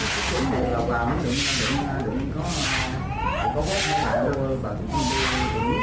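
Short puffs of breath blown into a freshly lit fire of dry split stalks, a hiss about every second and a bit, five in all, with a voice talking underneath.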